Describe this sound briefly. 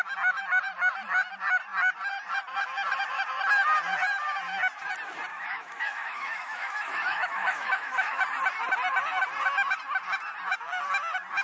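A large flock of geese honking and calling at once in a dense, continuous chorus.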